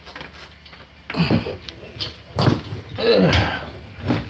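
A man's breathy groans and sighs without words, starting about a second in, with a sharp knock about two and a half seconds in.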